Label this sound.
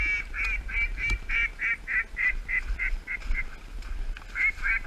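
duck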